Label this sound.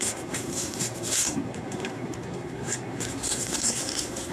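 plastic packaging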